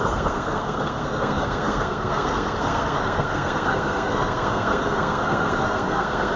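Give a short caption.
Volkswagen 17-230 OD city bus in motion, heard from inside the cabin: its diesel engine runs steadily under the road noise.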